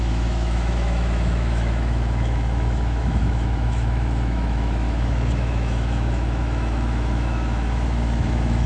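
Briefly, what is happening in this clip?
Ford 1320 compact tractor's three-cylinder diesel engine running steadily as the tractor is driven.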